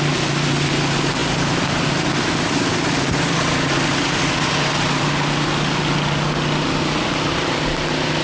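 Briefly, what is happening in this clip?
Rain falling with traffic on a wet road.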